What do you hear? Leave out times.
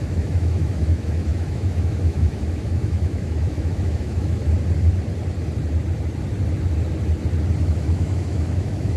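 Wind buffeting the microphone: a steady, unbroken low rumble.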